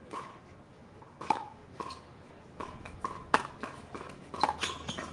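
Pickleball rally: a paddle striking a hard plastic pickleball and the ball bouncing on the hard court, as a run of sharp pocks roughly a second apart. The loudest come about one and a half, three and a half, and nearly four and a half seconds in, with fainter knocks between.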